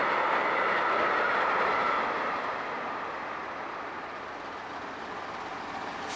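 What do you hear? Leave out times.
Heavy trucks driving slowly past one after another, including a Volvo tractor unit and a MAN dump truck: diesel engines and tyres swelling and fading as each goes by.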